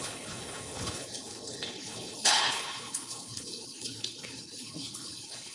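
Gram-flour onion fritters deep-frying in oil on a low gas flame: a steady sizzle with many small crackles and pops. About two seconds in there is a brief louder burst as a slotted steel spoon goes in to turn them.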